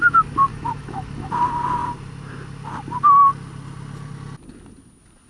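A person whistling a short tune close to the microphone: quick notes stepping downward, a held note, then a rising note. Under it a motorcycle engine idles with a low steady hum that cuts off about four and a half seconds in.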